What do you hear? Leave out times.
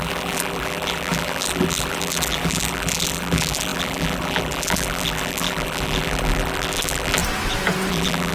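Knife slicing a red onion on a plastic cutting board: a run of small crisp cuts and taps over a faint steady hum.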